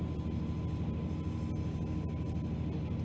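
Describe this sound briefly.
Diesel railcar running, heard from inside the passenger cabin as a steady low engine drone.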